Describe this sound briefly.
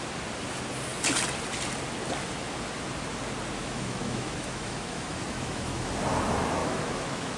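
Steady rushing of water pouring over a weir.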